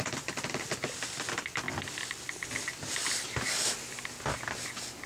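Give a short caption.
Irregular rustling, shuffling footsteps and small knocks close to the microphone as a handheld camera moves through the bookstore, over a steady low hum.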